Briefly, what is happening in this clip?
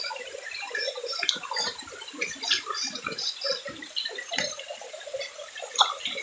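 Shallow stream water burbling and splashing over rocks as electric-fishing poles are worked in it.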